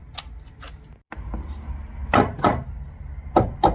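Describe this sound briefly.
Hammer striking wooden 2x4 framing.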